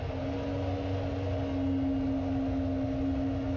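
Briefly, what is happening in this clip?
Mini jet boat's Yamaha 1053 cc four-stroke engine running hard under way over a steady rush of water.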